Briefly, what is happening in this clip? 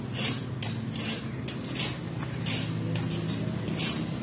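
Hand-scrubbing of a wet, soapy car body with a sponge.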